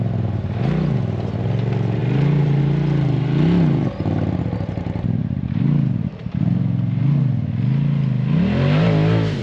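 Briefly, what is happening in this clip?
Off-road vehicle engine revving up and dropping back again and again as it climbs rough ground.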